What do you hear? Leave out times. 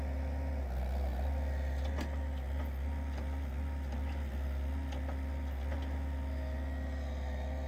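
Diesel engines running steadily: an Avant 640 compact loader working its bucket through a manure heap, with a Lindner Lintrac tractor standing by with its engine running.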